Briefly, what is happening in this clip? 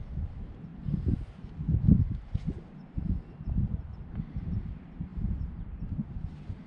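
Wind buffeting the microphone in irregular low gusts, with a few sharp scuffs or knocks.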